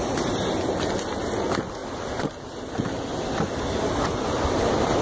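Footsteps knocking on weathered wooden log steps and loose rocks, one step roughly every half second. A rush of surf and wind grows louder near the end.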